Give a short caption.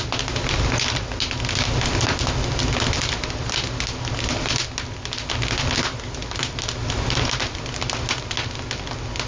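Wood fire burning in a fireplace: split logs crackling and popping.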